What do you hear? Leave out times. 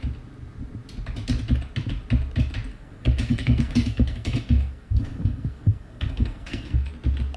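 Typing on a computer keyboard: a quick, uneven run of key clicks as a short line of text is entered.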